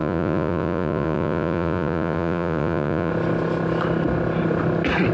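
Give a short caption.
ASUS X543UA laptop cooling fan running with a steady whine of several tones, the noise the owner likens to a jet engine.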